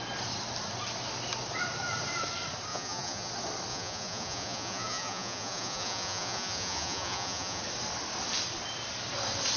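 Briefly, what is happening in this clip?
Insects buzzing at one steady high pitch, with a few short chirps now and then over the top.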